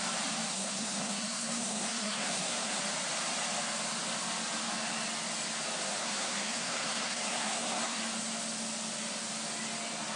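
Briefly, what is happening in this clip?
Nilfisk BA531D scrubber dryer running: a steady motor hum with an even hiss, holding level throughout.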